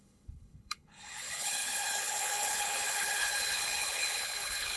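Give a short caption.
Electric actuator motor of a remote-control crawler mower adjusting the cutting deck height.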